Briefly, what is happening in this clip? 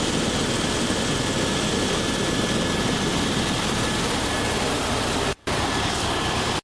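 Helicopter engine and rotor noise heard from inside the cabin in flight.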